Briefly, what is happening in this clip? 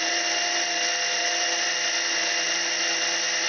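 12-volt electric oil extractor pump running steadily with a constant whining hum, primed and drawing motor oil through its hoses.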